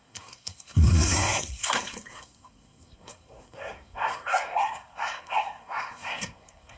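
A toy car splashes into a swimming pool about half a second in. Later a dog whines and yips in a string of short, high calls.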